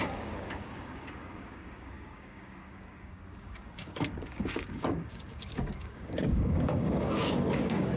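Side sliding door of a Ford Transit Custom panel van being opened. Several clicks and knocks from the handle and latch, then a loud clunk about six and a half seconds in and a rolling rumble of about two seconds as the door runs back on its track.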